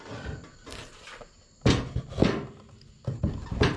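Wooden knocks as notched, glued wooden leg pieces are knocked together at their joints: about five sharp thunks in the second half, after some lighter handling noise.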